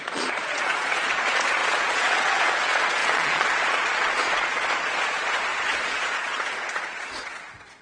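Audience applauding steadily. The applause fades out in the last second.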